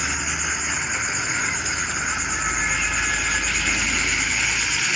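Off-road jeep's engine running steadily as it drives through deep mud, heard faintly.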